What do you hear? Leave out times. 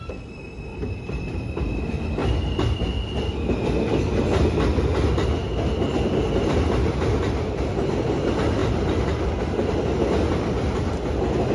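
R160A-1 subway train pulling out and accelerating away on a steel elevated structure: a high electric whine from its propulsion that changes pitch in steps as it gets moving.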